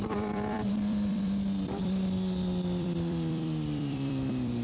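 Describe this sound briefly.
2013 Kawasaki Ninja ZX-6R 636's inline-four engine through an M4 aftermarket exhaust, under way at a steady clip, its note rising and falling with the throttle.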